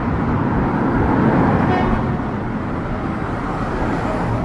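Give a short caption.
City street traffic: motor cars passing on the road beside the path.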